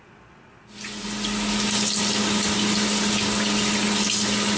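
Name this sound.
water tap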